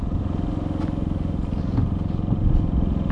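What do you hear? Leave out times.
Hammer strikes in quick runs of several blows, driving nails into the shed's wooden framing, over a steady low hum.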